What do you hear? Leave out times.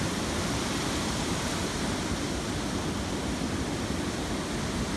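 Ocean surf breaking and washing over a rock jetty and up the sand.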